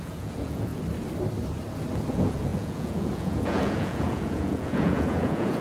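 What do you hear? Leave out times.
Thunderstorm.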